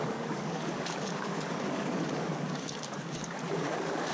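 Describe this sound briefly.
Steady wash of sea water around a small boat.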